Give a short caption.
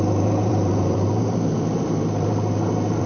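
Tractor-type engine idling steadily with a constant low hum.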